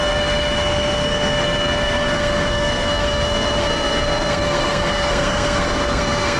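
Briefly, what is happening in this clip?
Whine of an R/C model F-16's motor and fan, heard close up from the plane's on-board camera. It is throttled up and down several times in short rises and falls.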